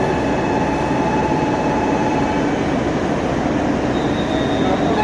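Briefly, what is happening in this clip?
JR Shikoku diesel railcars, a 2600 series limited express and a 1200 series local, idling at the platform: a steady engine rumble with a thin high whine.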